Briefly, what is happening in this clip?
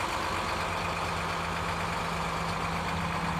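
Medium-duty truck diesel engine idling steadily with a constant low hum.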